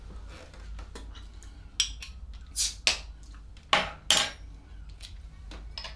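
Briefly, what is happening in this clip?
Something being handled and opened by hand on a table: scattered clicks and clinks.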